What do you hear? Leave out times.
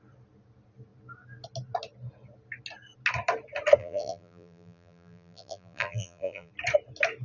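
Computer keyboard keys and mouse buttons clicking in scattered, irregular clusters with pauses between them, as keyboard shortcuts are pressed.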